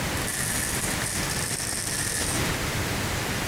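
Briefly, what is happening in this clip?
An 8/8 Wade & Butcher straight razor with a heavy, more-than-quarter-hollow grind, scraping through lathered stubble. It makes a faint, crisp rasp on each short pass, in a run of strokes with pauses between. The heavy grind still gives audible feedback: it is not silent.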